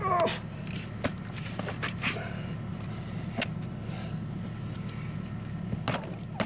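A steel spade knocking and scraping into clay soil at the bottom of a trench, a few sharp knocks, the last two close together near the end. A steady low engine hum runs underneath.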